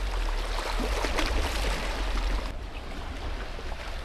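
Small waves washing onto a beach at high tide, a steady wash of water with wind rumbling on the microphone.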